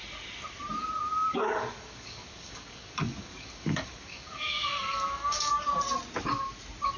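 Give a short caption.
Hens clucking, with several drawn-out calls and a few short knocks.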